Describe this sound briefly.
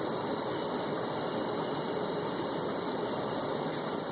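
Streetcar running, heard from inside the car: a steady, even rumble and rush of the moving tram.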